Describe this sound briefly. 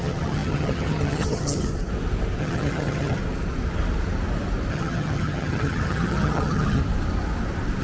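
City street traffic.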